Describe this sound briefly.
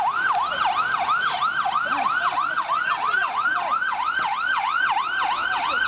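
Vehicle siren in a fast yelp.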